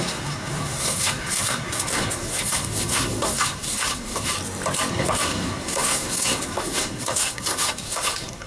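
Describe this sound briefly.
Kitchen knife dicing scallion on a plastic cutting board.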